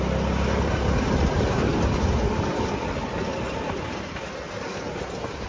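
Off-road buggy's engine running, with a faint whine rising in pitch; the deep engine sound falls away about two seconds in, leaving a steady noisy rush.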